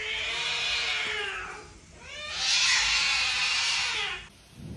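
Domestic cat yowling: two long, drawn-out meows, each rising then falling in pitch, the second louder.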